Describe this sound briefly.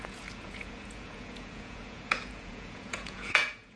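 A metal utensil stirring a thick cream-cheese and chopped-vegetable mixture in a glass bowl, with irregular clinks and scrapes against the glass.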